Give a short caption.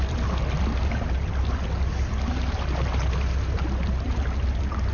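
Wind rushing steadily.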